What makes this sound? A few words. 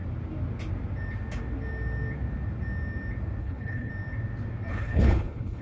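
tram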